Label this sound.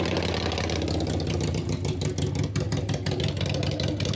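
motorcycle engine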